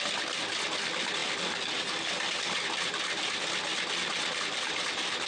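Tupperware Speedy Chef hand-cranked whisk whipping egg whites, its gears and beaters making a rapid, steady clicking whir. A hand whisk beats egg yolks and sugar against a plastic mixing bowl at the same time.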